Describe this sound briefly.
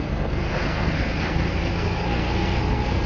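Sodi RT8 kart's engine running hard on a flying lap, its pitch climbing slowly as the kart accelerates.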